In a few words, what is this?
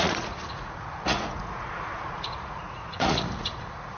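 impact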